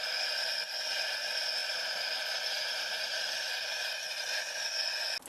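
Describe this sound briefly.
Propane weed-burner torch blasting its flame into lump charcoal to light it.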